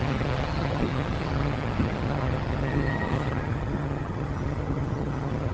Nieuwendammerkade, Amsterdam, Nederland - Wasted Sound Twellegea
Wasted Sound along the water
Noord-Holland, Nederland, 6 November 2019, 12:15